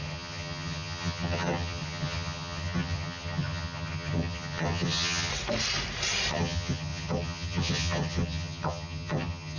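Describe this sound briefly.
A utensil stirring food in a frying pan: irregular knocks and scrapes against the pan, with a few short bursts of sizzling.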